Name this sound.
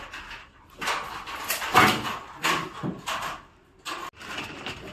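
clatter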